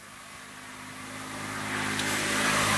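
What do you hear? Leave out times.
A motor vehicle driving past.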